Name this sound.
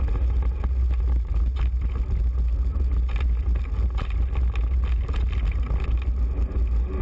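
wind noise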